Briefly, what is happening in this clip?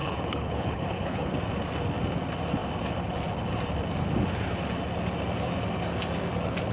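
Steady low rumble of urban road traffic.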